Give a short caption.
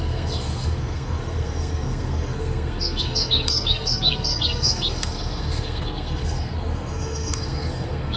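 A bird singing in three short phrases of rapid, high, repeated chirps over a steady low background rumble.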